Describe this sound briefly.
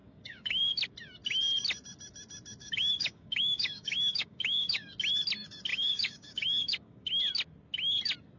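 Prinia (prenjak) lure recording.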